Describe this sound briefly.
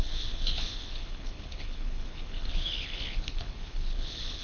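A few computer keyboard keystrokes, spaced irregularly, as numbers are typed in, over a steady low hum.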